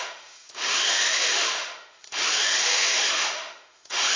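Electric food processor pulsing: its motor spins up with a rising whine, runs about a second and stops, over and over, chopping onion and garlic for salsa. One pulse is ending as the sound begins, two full pulses follow, and another starts near the end.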